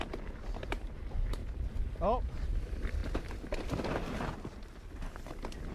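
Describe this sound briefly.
Mountain bike riding fast down a dirt singletrack: wind buffeting the camera microphone over the crunch and rattle of tyres and bike on the loose, dry trail.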